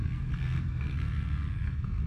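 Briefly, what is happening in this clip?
Dirt bike engine revving hard and easing off again and again as it is ridden round a motocross track, heard from on board over a heavy low rumble.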